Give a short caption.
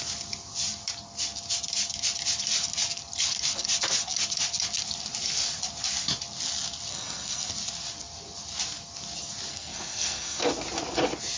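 Trigger spray bottle spritzing cleaner onto a glossy plastic trim piece in a run of quick short sprays. Later comes a microfiber towel rubbing back and forth over the plastic in several louder strokes.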